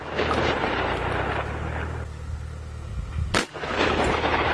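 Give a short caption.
Gunfire from several shooters at once with handguns and rifles.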